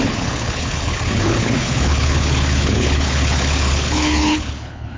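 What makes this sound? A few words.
truck horn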